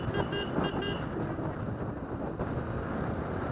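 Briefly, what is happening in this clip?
Motorcycle running along the road with wind rushing over the microphone, a steady engine hum underneath.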